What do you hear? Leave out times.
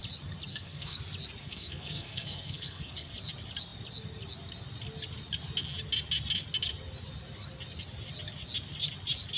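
Insects calling.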